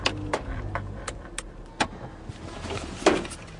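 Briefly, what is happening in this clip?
Car keys jangling and clinking in a hurried fumble: many sharp, irregular clicks and rattles.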